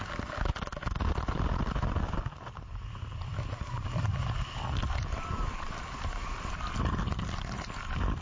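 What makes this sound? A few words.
flowing water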